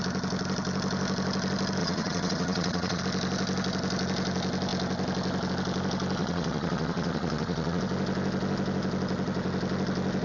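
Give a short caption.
1982 Honda flat-four motorcycle engine idling steadily, its even note holding without revs or change.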